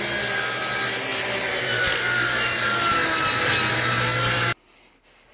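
Craftsman circular saw running and cutting through a plywood sheet, a steady motor whine over the rasp of the blade in the wood, which stops suddenly about a second before the end.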